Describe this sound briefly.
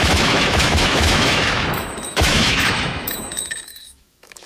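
Handgun gunfire.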